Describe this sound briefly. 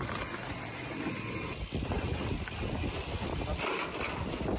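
Sea water sloshing and splashing against a sailboat's hull, with wind on the microphone and a few short sharp splashes.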